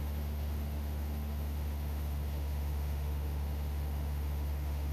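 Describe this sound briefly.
Sawmill machinery running steadily with a loud, unchanging low hum.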